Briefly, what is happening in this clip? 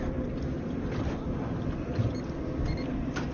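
A small boat's motor running steadily.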